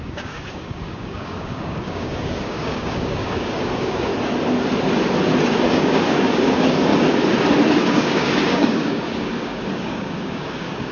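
Two coupled diesel locomotives running light, without wagons, passing close by: engine sound and wheels on the rails growing louder, loudest from about five to eight and a half seconds in, then fading as they move away.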